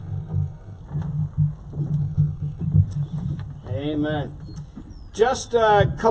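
A steady low rumble, with a brief voice about four seconds in and a man starting to speak into the microphone near the end.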